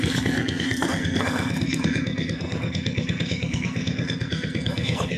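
An engine running steadily at an even speed, with a rapid, regular beat.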